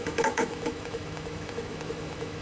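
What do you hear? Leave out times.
Permanent-magnet motor under field-oriented control humming steadily.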